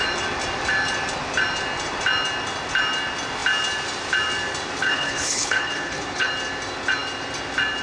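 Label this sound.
crossing bell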